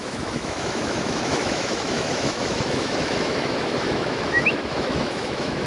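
Sea waves washing and splashing against the shore under a seaside pier, a steady surf noise with wind buffeting the microphone. A short rising chirp about four and a half seconds in.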